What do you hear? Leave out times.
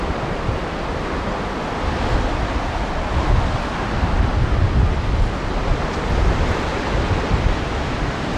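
Lake Michigan waves washing onto the shore below the bluff, a steady surf noise, with wind gusting on the microphone.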